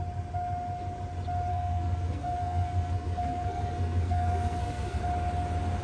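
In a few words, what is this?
crossing signal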